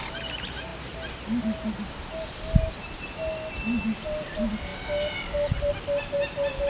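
Wild birds calling: a series of low, dove-like coos that come faster and faster toward the end, over higher chirping and a deeper hoot repeated in groups of two or three every couple of seconds. One dull thump about two and a half seconds in.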